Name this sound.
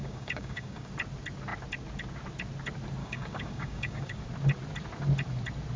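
ticking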